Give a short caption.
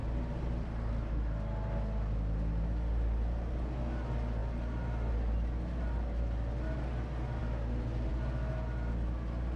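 Ursus 914 tractor's diesel engine running steadily under heavy load, heard from inside the cab, while it pulls a disc harrow through heavy fallow ground: a continuous deep drone with no change in pitch.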